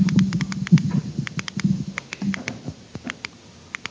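Rapid faint clicks, about five a second, of slide-advance buttons being pressed to page quickly through presentation slides, over a faint low murmur in the first three seconds.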